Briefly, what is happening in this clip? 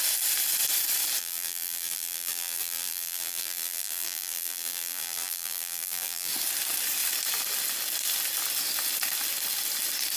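Fish sizzling on a hot slab over a wood fire: a steady frying hiss with small crackles.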